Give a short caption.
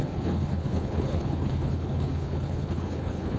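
Car ferry's engines droning steadily, a low hum with a constant rushing noise of wind and water over it, heard from the open deck while the ship is under way.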